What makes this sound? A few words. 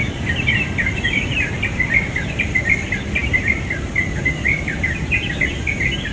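songbird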